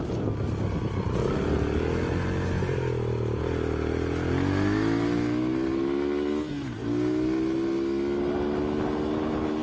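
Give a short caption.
Small dirt bike engine running and revving, its pitch rising and falling again and again as the throttle is opened and closed.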